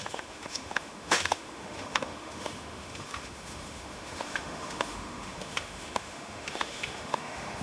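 Footsteps of a person walking on paving: light clicks and scuffs about twice a second, one louder click about a second in, over faint street background.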